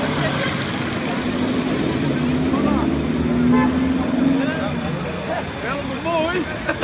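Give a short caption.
Modified cars driving off one after another on wet tarmac, engines running with a steady drone and tyres hissing on the wet road, over spectators' chatter and calls.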